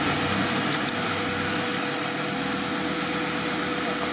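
Off-road prototype's engine idling steadily close by, with a strong even hiss over the engine note.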